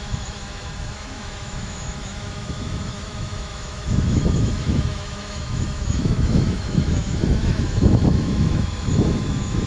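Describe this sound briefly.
DJI Mavic Pro quadcopter flying low, its propellers giving a steady multi-pitched whine that drifts slightly in pitch.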